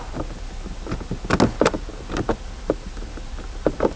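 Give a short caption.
Plastic battery panel of a scooter being slid in and settled under the edge of the seat panel: a scatter of light knocks and taps.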